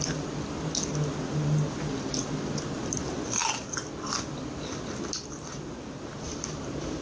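Close-miked chewing of a crisp seedless green grape: wet mouth sounds broken by several sharp crunches, the loudest about three and a half seconds in and another near the end.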